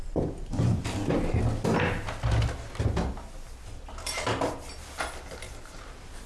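Keys and a lock being worked at an old wooden door: a scattered series of clicks, rattles and light knocks, louder in the first half and sparser later.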